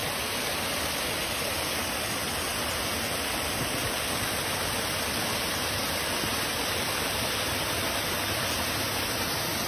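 Small creek cascade spilling over a stone ledge into a pool: a steady, even rush of falling water.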